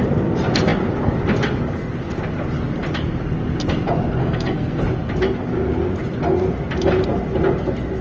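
Steel bar clinking and knocking in a deck fitting of a military raft-bridge bay as a soldier works it. A steady low engine rumble runs under it. A short series of low cooing notes comes in about five seconds in.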